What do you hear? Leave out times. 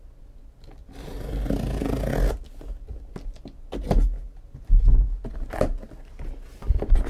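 A blade slitting the packing tape on a cardboard shipping case, in two long tearing passes.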